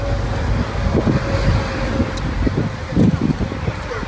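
Wind buffeting the phone's microphone in irregular gusts, over a low steady rumble of road vehicles.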